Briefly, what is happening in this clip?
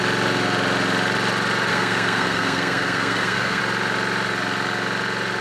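Honda GX140 single-cylinder four-stroke engine of an EG1500X generator running steadily while powering a halogen floodlight.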